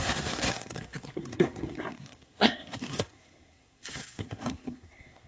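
Packaging being handled as an item is taken out: irregular crinkling and rustling with a few sharp crackles, a short lull a little past the middle, then more rustling.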